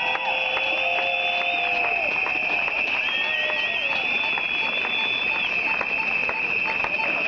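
A demonstrating crowd responding with whistles and horns over clapping and cheering. A shrill whistle tone holds steady throughout, and other held whistle and horn tones come and go, one warbling about three seconds in.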